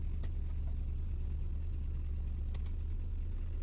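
Maruti Suzuki Alto's three-cylinder petrol engine idling steadily with a battery terminal disconnected, so it is running on the alternator alone, a sign that the alternator is charging. A few faint clicks come over the steady low hum.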